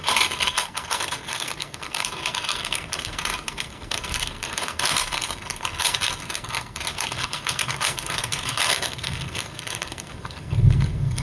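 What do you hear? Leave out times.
A plastic 4x4 puzzle cube being turned fast in a speedsolve: rapid, uneven clicking and clacking as its layers rotate and snap into place.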